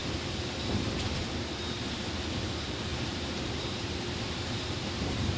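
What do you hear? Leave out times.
Steady, even rush of noise heard inside an express coach cruising on a rain-soaked highway: tyres on the wet road, rain and the engine blending together, with a few brief low thumps.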